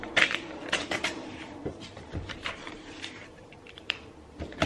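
A paper notebook and pen being handled on a glass tabletop: pages rustling as they are turned, with scattered light clicks and taps.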